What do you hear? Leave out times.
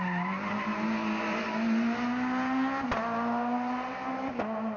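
Peugeot 207 S2000 rally car's naturally aspirated 2.0-litre four-cylinder engine driven hard, its pitch climbing under acceleration and dropping on each lift-off and gear change, again and again through the corners.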